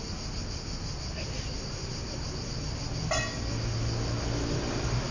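Steady, high-pitched insect chorus in dry summer grass, with a fine, even pulsing. A brief sharp sound cuts in about three seconds in, and a low hum comes in soon after.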